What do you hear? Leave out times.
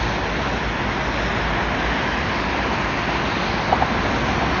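A passenger train of blue locomotive-hauled coaches rolls along the platform, with steady squealing tones from the wheels over the running rumble.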